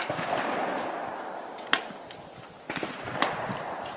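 Scattered gunshots from other shooters on the range: three sharp, faint cracks, the loudest about two seconds in, over a quiet outdoor hush.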